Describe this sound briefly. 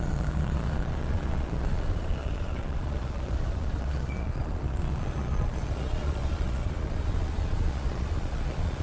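Hero Xpulse 200 4V's single-cylinder engine running as the motorcycle rides, with steady wind and road noise.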